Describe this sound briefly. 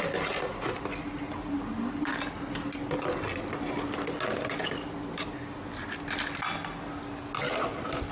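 Metal tongs clicking and knocking against a plastic jar and the shells of salted crabs as the crabs are lifted out of the brine and set on a plate, in irregular sharp clicks. A steady low hum runs underneath.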